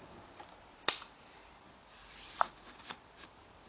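Caulking gun clicking as it is worked while laying a bead of sealant into a mould's corners. One sharp click about half a second in is the loudest, followed by a brief hiss and several lighter clicks.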